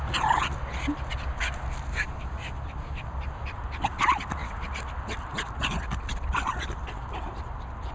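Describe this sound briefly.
A small dog barking in short yaps.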